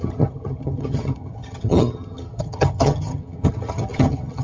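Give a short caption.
Cardboard boxes of spray paint cans being handled and lifted out of a divided shipping carton: irregular knocks, scrapes and clinks of cardboard and metal cans.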